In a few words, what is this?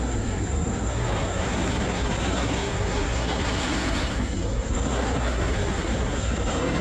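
ocean waves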